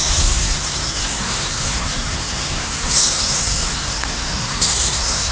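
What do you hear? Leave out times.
Aerosol spray paint can hissing in long and short bursts as paint is sprayed onto a brick wall.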